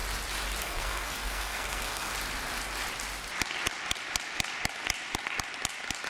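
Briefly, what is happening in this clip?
Audience applauding.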